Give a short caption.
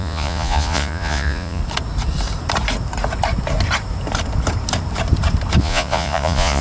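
Small whisk clicking and scraping against a thin camping frying pan in quick, irregular taps while a roux is worked into a béchamel.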